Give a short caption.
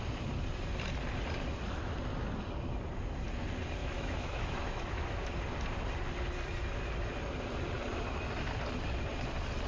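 Wind buffeting the microphone during a mountain-bike ride, a loud steady rush with a deep rumble, broken by scattered clicks and knocks from the bike on rough ground.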